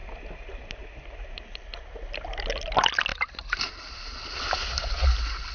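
Sea water sloshing and splashing against a camera at the waterline beside a boat hull, with a heavier splash about five seconds in.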